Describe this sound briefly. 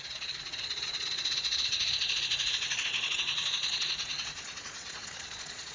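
A garden-railway model locomotive and a long train of small wooden slate wagons rolling past on the track, with a fast, fine rattle of wheels on rail.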